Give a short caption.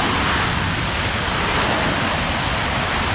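RS-25 liquid-hydrogen/liquid-oxygen rocket engine firing on a test stand: a steady, dense noise that rises and falls slightly in level.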